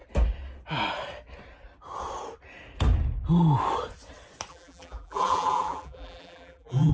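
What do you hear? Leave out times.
A man gasping and breathing hard in short bursts with small vocal exclamations, the cold shock of snow on skin straight out of a hot sauna.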